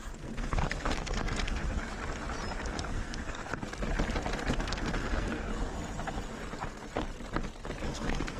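Electric mountain bike riding down a rocky trail: tyres crunching over stone and the bike rattling and clattering with many small knocks, over a steady low rumble of wind on the microphone.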